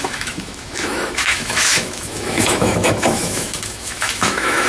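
Several light clicks and knocks of metal tools and parts being handled at a stopped lathe, spaced about a second apart.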